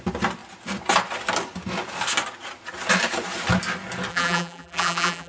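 Cardboard box and its packaging insert being handled as headphones are taken out: a busy run of irregular rustles, scrapes and knocks.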